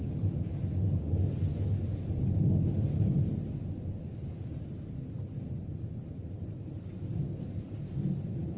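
Thunder rumbling in a low roll that swells to its loudest about three seconds in, then eases off to a lower, steadier rumble.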